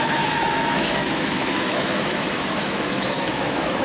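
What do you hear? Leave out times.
A train running past on the JR Nara Line.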